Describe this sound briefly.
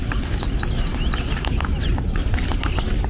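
Footsteps on a paved road.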